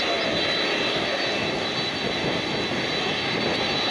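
Jet engines of an ANA Cargo Boeing 767 freighter running as it rolls along the runway: a steady rush of jet noise with a thin high whine over it.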